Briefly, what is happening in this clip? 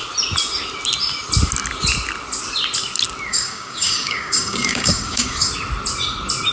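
Small birds chirping repeatedly in the background over a steady faint high tone.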